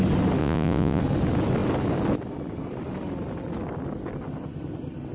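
Motorcycle engine running while riding, with wind rushing over the microphone. The sound drops sharply a little under halfway through, to quieter engine and wind noise.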